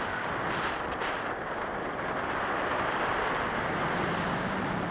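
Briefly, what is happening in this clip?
Wind rushing over the microphone during tandem paraglider flight.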